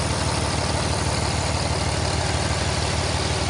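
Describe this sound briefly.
2012 International MaxxForce 11 inline-six diesel engine idling steadily.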